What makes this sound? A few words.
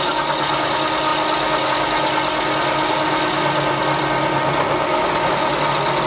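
milling machine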